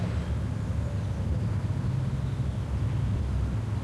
Spring morning atmosphere
When I got up relatively early last Sunday, I took the chance to record the morning soundscape as well....
spring, mood, birds, bird, morning, nature, calm, field-recording, peaceful